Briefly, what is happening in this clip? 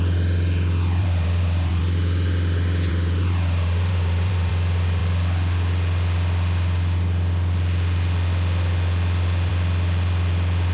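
Rayco RG50 stump grinder's engine running at a steady speed, a constant low hum that neither rises nor falls.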